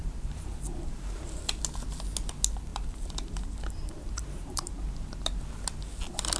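Plastic fork cutting through a soft chiffon cake and its whipped-cream frosting, heard close up: irregular small clicks, crinkles and scrapes as it works through the sponge and against the paper liner, with a longer scrape near the end as a piece comes free. A steady low hum runs underneath.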